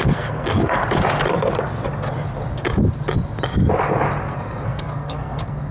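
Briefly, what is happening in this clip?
Irregular knocks, scrapes and rustles of handling around a car's engine bay as multimeter probes are held on the alternator, over a faint steady low hum.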